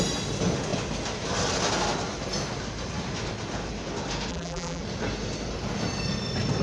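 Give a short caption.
Union Pacific maintenance-of-way work train's loaded flatcars rolling past: a steady low rumble of steel wheels on rail with irregular clanks and clicks. Brief high wheel squeals now and then.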